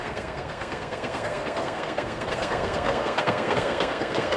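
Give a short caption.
Beyer, Peacock 2-4-0 tank locomotive No. 4 'Loch' steaming past with a short train of wagons and a coach: steam exhaust and the rhythmic clatter of wheels over the rails.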